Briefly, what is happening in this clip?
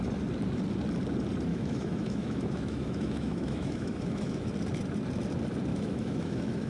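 Steady running noise of a model railway wagon rolling along the track, picked up by a camera riding on the wagon, with faint scattered clicks.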